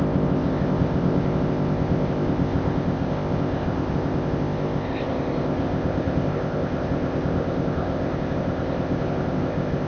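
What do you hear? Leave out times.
Steady in-flight cabin noise inside a Boeing 737-800 with CFM56-7B engines: a continuous, even drone of engine and air noise that does not change.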